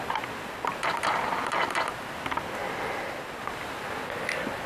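A scatter of faint, light metallic clicks and taps, most in the first two and a half seconds: driver pins being worked out of a disassembled Yale six-pin half-cylinder lock housing by hand.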